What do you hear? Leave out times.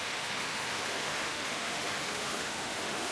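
Water jets of an automatic car wash spraying a car's body and wheels: a steady, even hiss of spray, with a steady low hum underneath.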